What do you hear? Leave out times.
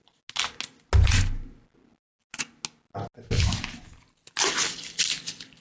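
Foil wrappers of Pokémon trading-card booster packs crinkling in gloved hands as the packs are shuffled and handled, in about a dozen short rustles. Several come with a dull knock as the packs are tapped or set down on the table.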